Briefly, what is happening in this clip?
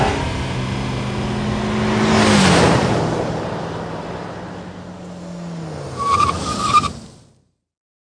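2021 Nissan Rogue Sport's 2.0-litre four-cylinder engine under hard driving, revs climbing and falling as it is pushed.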